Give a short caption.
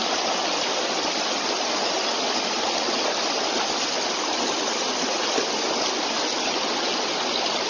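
Shallow rocky stream rushing steadily over stones in small white-water cascades.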